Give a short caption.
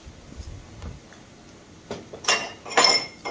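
Scattered knocks and clinks of dishes and glassware being handled.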